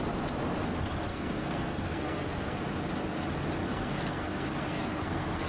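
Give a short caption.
Steady engine and road noise inside the cabin of a moving Ford shuttle bus, with a few faint clicks.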